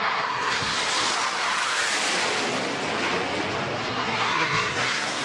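BAE Hawk T1 jets passing overhead in a display pass: loud, continuous jet engine noise that swells about one and a half seconds in and again near the end.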